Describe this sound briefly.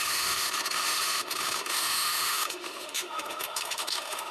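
A jeweller's saw cutting sterling silver sheet held against a wooden bench pin, a loud rasping hiss in several long spells broken by pauses.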